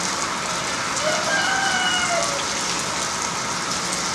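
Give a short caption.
Steady rain falling on wet concrete, a continuous hiss with scattered drop ticks.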